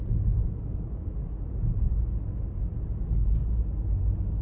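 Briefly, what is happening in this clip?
Steady low road and engine rumble inside a moving car's cabin, with a few faint clicks.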